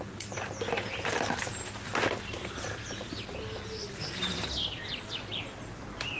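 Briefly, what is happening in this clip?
Birds chirping in the background.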